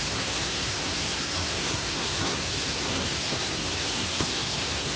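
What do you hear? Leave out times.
Steady rain falling: an even hiss with an occasional single drop ticking out of it.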